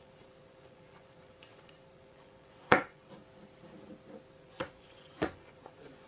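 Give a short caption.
A washable cloth vacuum dust bag being unfolded and handled: quiet fabric rustling with several sharp clicks.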